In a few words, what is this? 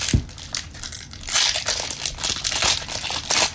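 booster pack wrapper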